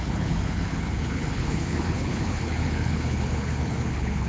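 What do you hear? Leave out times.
Heavy diesel engine running steadily while a tipper semi-trailer truck's hydraulic ram raises the loaded bed to dump sand.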